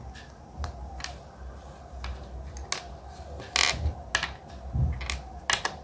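Small plastic Lego pieces clicking and tapping as they are handled and pressed together: irregular sharp clicks, a second or so apart.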